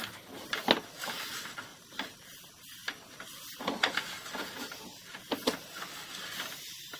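Sewer inspection camera's push cable being fed into the line by hand: irregular clicks and rubbing over a steady hiss.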